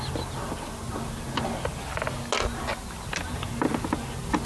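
Hand screwdriver working the screws out of a plastic RV door catch: scattered small clicks and taps of metal on screw and plastic, the sharpest about two and a half seconds in, over a low steady hum.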